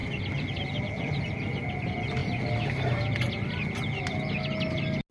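Young chickens peeping and clucking softly while pecking at mash from a feed bowl: many quick falling chirps over a steady high tone. The sound cuts off suddenly near the end.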